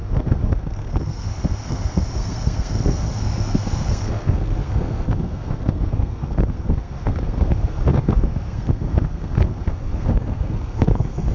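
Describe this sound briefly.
Wind buffeting a GoPro action camera's microphone mounted on a moving road bike: a loud, steady low rumble of wind and road noise at riding speed.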